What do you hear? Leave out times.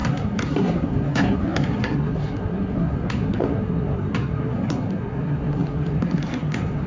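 Scattered light clicks and taps of wires, a plastic plug-in power adapter and an electric strike lock being handled and set down on a wooden desk.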